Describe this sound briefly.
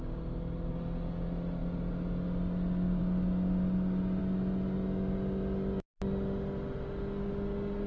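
Mini Cooper R56 1.6 naturally aspirated four-cylinder petrol engine at full throttle in a single long dyno pull after a stage 1 remap. Its pitch rises slowly and steadily.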